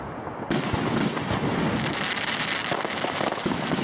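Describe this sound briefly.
Aerial fireworks display: shells bursting in a rapid, irregular series of bangs, with hardly a gap between them.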